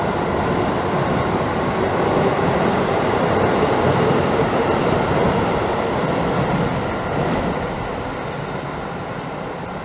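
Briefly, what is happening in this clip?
Keisei electric commuter train pulling out along an underground platform. Its motors whine, rising in pitch as it gathers speed, over the rumble of wheels on rail.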